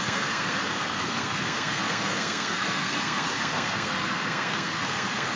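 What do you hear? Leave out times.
Steady rushing of flowing river water, an even hiss that eases off slightly over the stretch.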